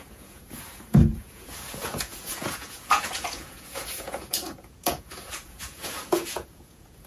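Plastic squeeze bottles of paint being handled and set down on a table: scattered clicks and knocks, with one louder thump about a second in.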